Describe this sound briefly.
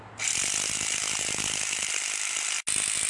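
Corded SDS hammer drill with a masonry bit hammering into granite.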